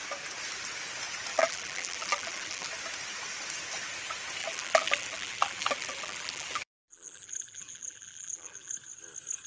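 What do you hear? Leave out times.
Steady rain falling on wet ground and leaves.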